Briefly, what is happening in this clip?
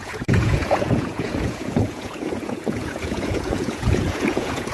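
Water slapping and splashing against the hull of a Hobie Tandem Island kayak-trimaran under way, with wind buffeting the microphone. It gets louder.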